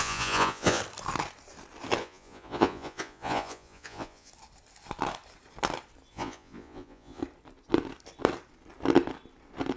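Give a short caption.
A slab of crumbly powdery ice being bitten and chewed: dense runs of sharp crackling crunches in several bursts.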